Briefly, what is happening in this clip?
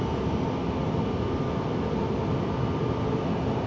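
Cabin noise inside a Bombardier CRJ900 regional jet climbing after takeoff: the steady rush and drone of its two rear-mounted General Electric CF34 turbofans and the airflow, with a few constant tones over it.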